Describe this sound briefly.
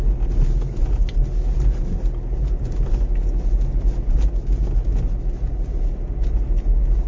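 Dacia Duster 4x4 driving along a dirt track, heard from inside the cabin: a steady low rumble of engine and tyres, with scattered small clicks and knocks.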